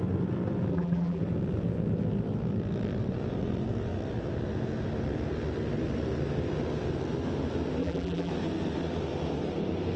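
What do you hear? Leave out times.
Several flat track racing motorcycles running together on a dirt oval.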